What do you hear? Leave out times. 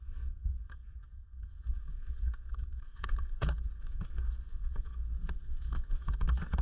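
An e-mountain bike riding over a loose stony track: tyres crunching on stones and the bike rattling, with many sharp knocks over a heavy low rumble.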